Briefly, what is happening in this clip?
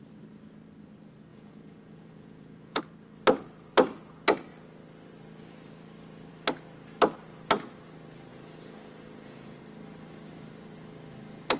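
Square wooden mallet striking a framing chisel into a timber rafter while chopping out a bridle joint.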